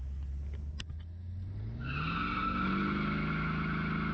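Buick 455 big-block V8 launched from a standstill, revving up hard and then holding. About two seconds in, the rear tires break loose and squeal steadily with wheelspin, because there is no traction. A sharp click comes about a second in.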